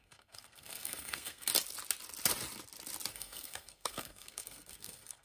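Clear plastic packaging bags crinkling and rustling as they are handled, in irregular crackles that die away near the end.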